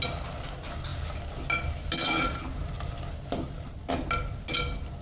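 A slotted metal spatula stirring chopped onions and tomatoes in a clay cooking pot. It gives a run of sharp scrapes and knocks against the pot, some ringing briefly, over a faint sizzle of frying in oil.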